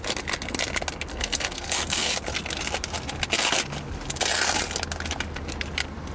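Plastic wrapper of an ice cream sandwich bar being torn open and peeled off by hand, with dense, irregular crinkling and crackling.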